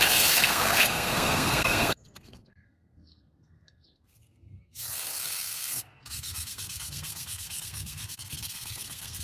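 Belt grinder sanding a steel blade, loud and steady, cutting off suddenly about two seconds in. After a quiet gap comes a hiss of aerosol spray lasting about a second, then steady hand-rubbing of 400-grit sandpaper on the steel blade.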